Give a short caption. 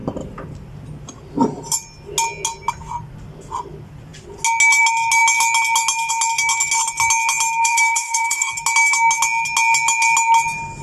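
Two small metal cowbell-type hunting-dog bells shaken one after the other, each ringing with a rapid run of clapper strikes.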